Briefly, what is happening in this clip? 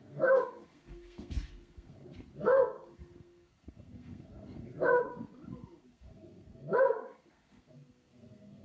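A dog barking at a katydid it is playing with.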